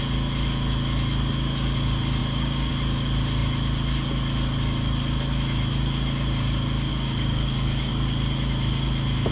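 A motor running steadily: a constant low hum with a faint high whine above it, unchanging throughout.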